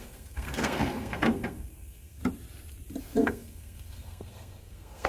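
Hands rummaging in a steel tool chest drawer: a clatter as the drawer slides, then a few separate knocks and clinks of metal tools being moved about.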